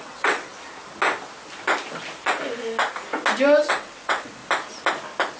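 Table tennis rally: a ping-pong ball clicking off rubber paddles and a desktop in sharp, short ticks, about one to two hits a second.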